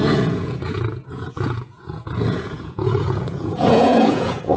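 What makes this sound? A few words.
big cats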